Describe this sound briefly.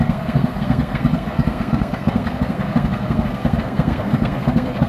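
Rumely tractor's engine running with a steady, slow beat of evenly spaced firing pulses, growing louder as the tractor drives out of the shed and nears.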